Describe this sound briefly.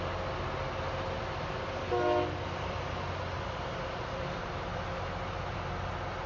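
LORAM rail maintenance train rolling slowly past.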